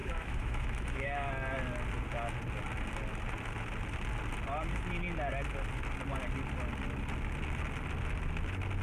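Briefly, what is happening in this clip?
Car interior noise while driving on a rain-soaked highway: a steady engine and tyre drone with the hiss of water off the wet road.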